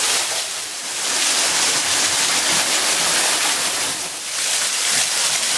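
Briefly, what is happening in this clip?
Small waterfall running and spattering through its partly frozen ice curtain, a steady hiss of falling water.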